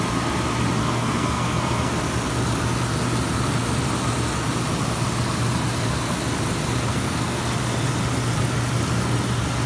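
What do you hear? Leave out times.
Artesian Spas South Seas 748B hot tub with its jets running: water churning and bubbling over a steady low hum from the jet pumps.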